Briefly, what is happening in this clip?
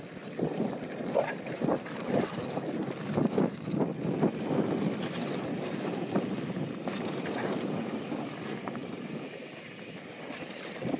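Mountain bike rolling fast down a rocky dirt trail: steady wind rush on the microphone with tyre noise on dirt, and the bike rattling and knocking over bumps.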